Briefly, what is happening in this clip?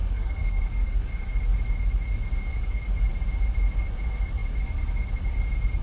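Steady hiss and a fluctuating low rumble from an outdoor nest-camera microphone, with a constant high-pitched whine running through it. No eagle calls or other distinct events stand out.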